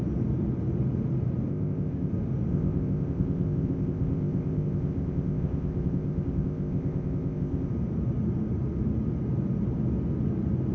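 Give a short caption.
Steady cabin noise of an Airbus A330 descending to land, heard inside the cabin beside the wing engine: a low rumble of the turbofan and rushing air, with a faint steady whine above it.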